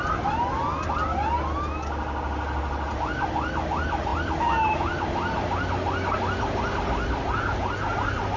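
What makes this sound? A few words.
siren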